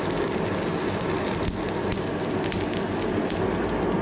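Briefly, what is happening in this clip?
Charcoal forge fire burning hard under an air blast while a blade heats in it: a steady rush of air with a low hum, the coals crackling and sizzling throughout, and a couple of sharper cracks late on.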